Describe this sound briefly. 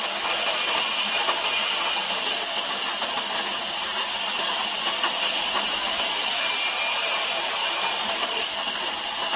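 Large sawmill band saw ripping a log lengthwise: a loud, steady, high-pitched noise from the blade cutting through the wood.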